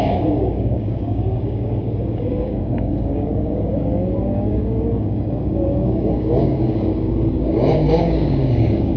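Sports-car engines running and revving, their pitch rising in several sweeps, with the loudest rev about seven and a half seconds in.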